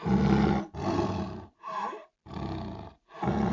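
Lion giving a series of five short, deep grunting roars, each about half a second long, with brief silences between them.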